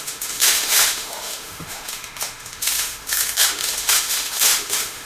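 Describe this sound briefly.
Foil hockey card pack wrappers crinkling and tearing as the packs are opened and handled, in irregular bursts of rustling. A faint steady hum runs underneath.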